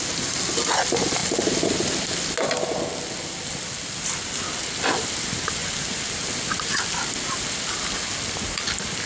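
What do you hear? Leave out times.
Flour frying in hot deer-fat drippings in a steel skillet to make a roux for gravy: a steady hissing sizzle.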